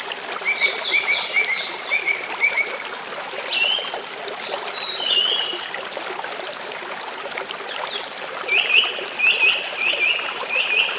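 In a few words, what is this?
tortoise eating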